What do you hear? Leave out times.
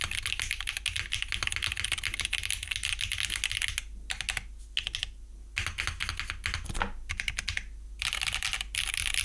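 Mechanical keyboard typed on fast: Akko Botany linear switches in a foamless Mode Envoy case with copper plate and copper weight, under Cherry-profile ABS keycaps.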